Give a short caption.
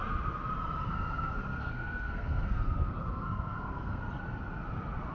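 Emergency vehicle siren wailing.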